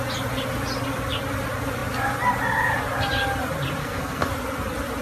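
Asian honey bees (Apis cerana) buzzing steadily around an opened colony as its frames are lifted out. A rooster crows in the background about two seconds in.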